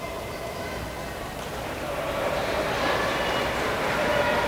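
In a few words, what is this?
crowd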